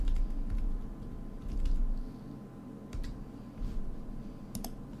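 Keys tapped on a computer keyboard in short, scattered runs: a quick run near the start, single taps spread through, and a sharp pair near the end.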